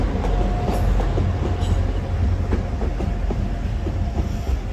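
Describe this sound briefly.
Class 175 diesel multiple unit passing over a level crossing: a low engine and wheel rumble with wheels clattering over the rail joints.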